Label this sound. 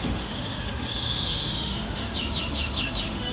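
bird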